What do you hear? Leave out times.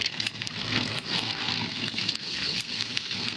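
Concrete mixer drum turning with a dry slag-and-ash cinder-block mix tumbling inside, a steady grating rush with many small clicks of clinker against the drum.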